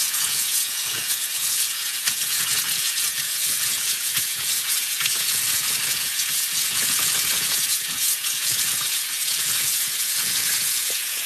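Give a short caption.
Tap water splashing onto boiled soba noodles in a bamboo zaru basket as they are rubbed and rinsed by hand to wash off their stickiness, a steady rushing spray.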